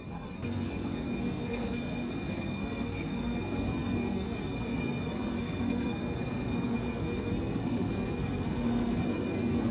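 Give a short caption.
Alstom RegioCitadis tram running through an underground station: a steady rumble with a constant high electrical whine. After a cut, a tram's interior rumble on the move through a tunnel, with a fainter motor whine that rises and falls in pitch.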